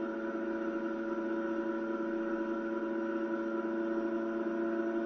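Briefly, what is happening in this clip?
Simulated car engine sound from the Electude training simulator, running steadily as an even drone, heard through a TV speaker.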